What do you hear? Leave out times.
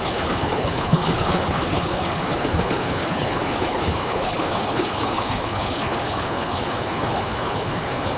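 Several Hornby OO-gauge model trains running round their track together: a steady whir of their small electric motors and wheels on the rails.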